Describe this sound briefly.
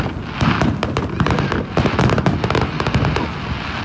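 Fireworks display.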